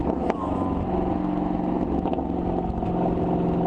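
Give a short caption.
Exhaust of a 2017 Camaro SS's 6.2-litre LT1 V8, heard right at its quad-tip MBRP axle-back exhaust, running steadily under light load.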